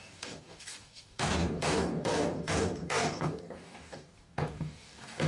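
Hammer striking the metal case of a computer power supply to force it open: a run of five quick blows, about two and a half a second, starting about one and a half seconds in, then two lighter knocks near the end.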